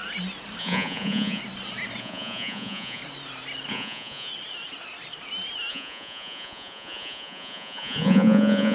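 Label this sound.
wild animal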